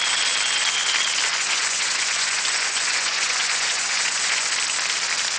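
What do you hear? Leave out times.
Audience applauding steadily: a dense, even clatter of many hands.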